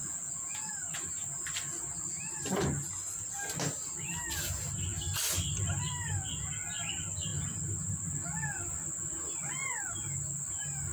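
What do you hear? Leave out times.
Two-week-old kittens mewing: many short, thin cries that rise and fall in pitch, often overlapping, over a steady high insect drone.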